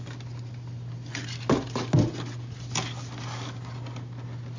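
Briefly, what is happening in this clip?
Lizard-skin cowboy boots being handled and moved against their cardboard box and packing paper: scattered knocks, bumps and rustles.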